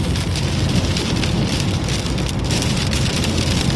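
Rain on a car's windscreen and roof, heard from inside the car as it drives on a wet road, over a steady low rumble of the car.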